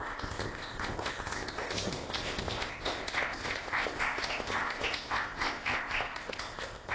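Audience applauding: dense clapping that starts suddenly and dies away just before the end.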